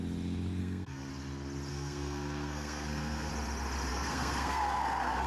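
Rally car engines held at high revs: a BMW saloon for about the first second, then, after an abrupt change, a white Porsche 944's four-cylinder engine as it drives through a bend, its steady note getting louder toward the end.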